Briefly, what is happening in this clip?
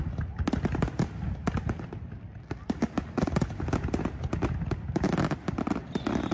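Large fireworks display: a dense, continuous barrage of shell bursts and crackling.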